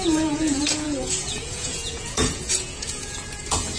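A knife blade knocking and clinking against a wooden log chopping block while a plucked chicken is cut up: about four sharp knocks, the loudest about halfway through.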